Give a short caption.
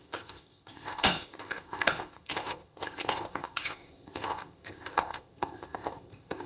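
A metal fork clinking and scraping against a saucepan while biscuits are turned over in warm jam syrup: irregular light taps.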